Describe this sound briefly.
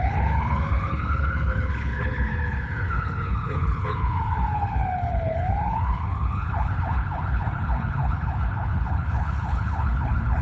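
Emergency vehicle sirens.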